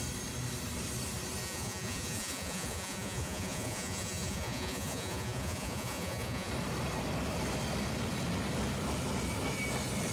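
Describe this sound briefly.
Freight cars rolling past at close range.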